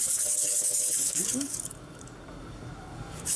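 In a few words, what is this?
rattle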